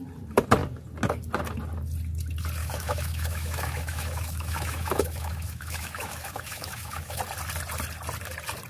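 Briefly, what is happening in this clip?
Pig offal being washed by hand in water: splashes, drips and knocks of handling in a basin.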